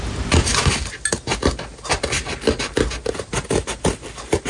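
Swiss Army knife cutting through a sheet of gasket paper: a run of faint short snips, a few a second, one of them louder about half a second in.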